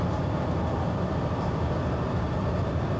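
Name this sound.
bus engine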